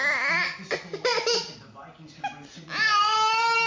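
A toddler crying out after being told no: short wavering cries in the first second and a half, then one long, high-pitched wail starting about three seconds in.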